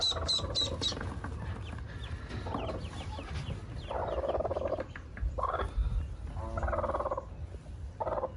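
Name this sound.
duckling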